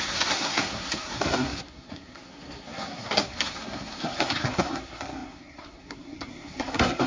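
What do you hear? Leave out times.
Refuse lorry's rear bin lift tipping wheelie bins of glass, tins and plastic into the hopper, the contents crashing and clattering in repeated bursts several times, over the steady hum of the truck's engine and hydraulics.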